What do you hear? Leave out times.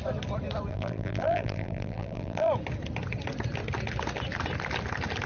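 Motorcycle engine running steadily at idle, under the chatter and scattered calls of a crowd.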